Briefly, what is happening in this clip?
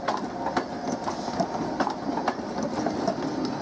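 Tatra electric trams passing close by, running with a steady rumble while their wheels click irregularly over rail joints and track crossings.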